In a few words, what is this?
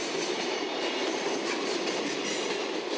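freight train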